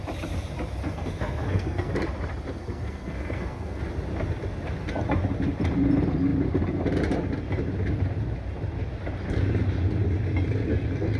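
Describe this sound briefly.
Two small saddle-tank steam locomotives hauling a goods train of wagons, approaching and passing: a steady low rumble that grows louder throughout, with occasional sharp clicks from the wheels.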